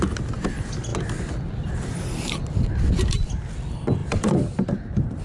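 Fishing tackle being handled: a run of small clicks, knocks and creaks, busiest from about two and a half to four seconds in, over a steady low rumble.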